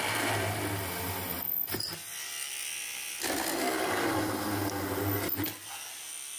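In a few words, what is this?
motor drill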